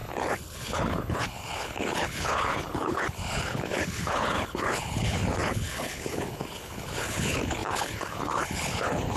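Ice skates on frozen pond ice: a continuous run of irregular scraping strides and short knocks, several each second.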